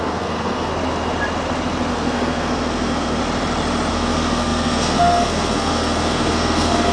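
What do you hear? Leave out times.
Rear-mounted diesel engine of a 35-foot motorcoach running as the coach pulls away and drives past. It is a steady low drone that grows gradually louder as the rear of the coach comes by.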